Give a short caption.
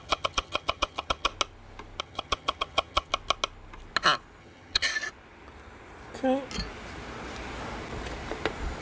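Kitchen knife slicing garlic cloves on a bamboo chopping board.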